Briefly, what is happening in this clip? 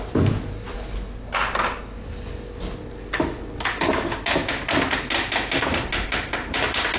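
Knife chopping on a cutting board.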